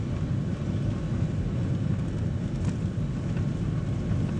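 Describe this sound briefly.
Boeing 737 Next Generation's CFM56-7B jet engines at takeoff power with the wheels rolling down the runway, heard inside the cabin over the wing: a loud, steady low rumble.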